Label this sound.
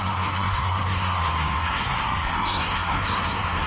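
motorcycle engine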